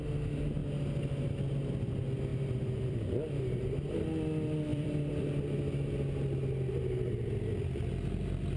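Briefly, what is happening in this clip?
Suzuki GSX-R 600's inline-four engine running under load, its pitch rising and falling with throttle and gear changes, over a steady rush of wind and road noise on the bike-mounted camera's microphone.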